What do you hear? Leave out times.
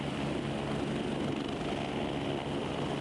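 Eurocopter UH-72 Lakota helicopters running with rotors turning: the steady, loud sound of their twin turbine engines and rotor blades.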